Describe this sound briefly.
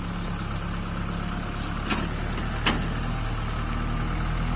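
Kubota 45 hp 4x4 tractor's diesel engine running steadily at low revs while pulling a fully loaded trolley down a steep slope, slowly growing louder as it approaches.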